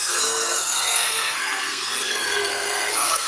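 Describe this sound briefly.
A hand file scraping back and forth in a run of quick strokes on the brass handle pieces of a butterfly knife.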